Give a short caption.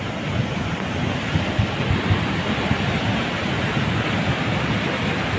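Muddy floodwater rushing in a torrent down a rocky hillside gully. It makes a loud, steady roar of water.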